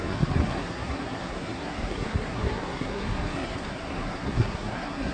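Steady background noise, an even rushing hiss, with a couple of faint low thumps.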